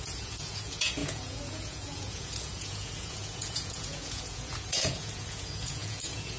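Chana dal pakoras frying in a pan of oil: a soft, steady sizzle with many small pops. A few sharp clicks and knocks come through over it, the loudest about four and a half seconds in, from the knife and tomato pieces landing in a steel bowl.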